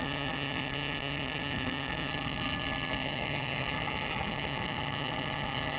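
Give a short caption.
Honda CB600F Hornet's inline-four engine running at steady road speed, over heavy wind rush on a camera mounted low by the front fork.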